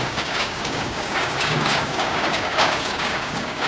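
Paper and cardboard rustling and scraping as large paper sheets and a taped cardboard prop are handled, a steady crackly noise with frequent short crinkles.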